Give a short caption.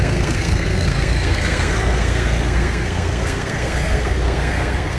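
Low hum of a boat engine, slowly fading, over the noise of wind and waves.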